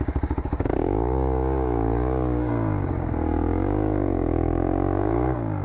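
Off-road motorcycle engine with a fast, even beat for about a second, then revving up and down repeatedly as the bike struggles to climb a steep slope.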